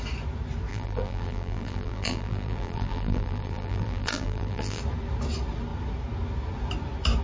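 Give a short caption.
Sharp clicking knocks against a stainless steel pressure-cooker pot as boiled potatoes are mashed in it by hand.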